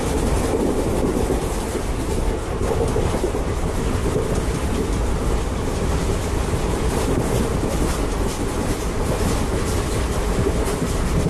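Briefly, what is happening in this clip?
Indian Railways passenger coach running at speed, heard from aboard: a continuous loud rumble and clatter of wheels on the track, steady throughout.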